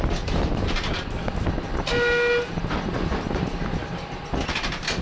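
Steady low rumble of a rail vehicle running, with one short horn toot of about half a second a little over one and a half seconds in.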